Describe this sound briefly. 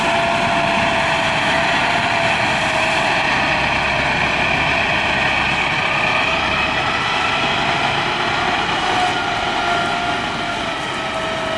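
Tatra 148 fire tanker's air-cooled V8 diesel running steadily as the truck moves slowly, with a thin wavering whine over the engine note.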